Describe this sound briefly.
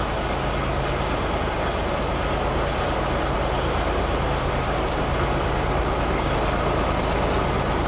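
Diesel locomotives of an approaching CSX train running in the distance. It is a steady low engine drone that grows slowly louder.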